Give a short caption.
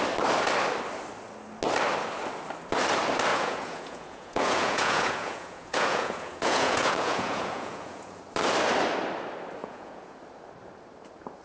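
Consumer firework cake firing shot after shot, about twenty sharp bangs at uneven intervals, each trailing off in a hiss.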